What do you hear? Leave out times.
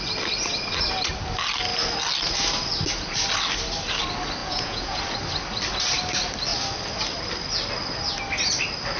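Crunching bites and chewing of raw chayote, in repeated sharp crisp clicks, over a steady high-pitched drone.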